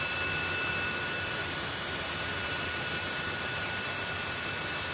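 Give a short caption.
Printing and coating plant machinery running.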